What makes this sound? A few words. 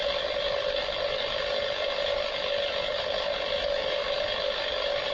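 X-ray machine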